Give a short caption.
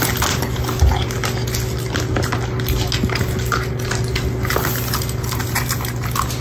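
A German shorthaired pointer chewing and crunching dried dog treats.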